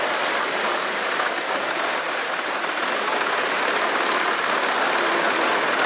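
Gauge One live steam model train running on the track: a steady hissing rush with fast, fine ticking.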